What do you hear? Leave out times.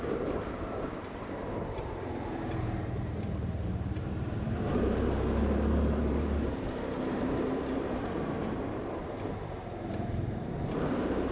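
Motorbike riding: its engine running under a steady rush of wind noise, with the engine note falling and rising in pitch in the later part.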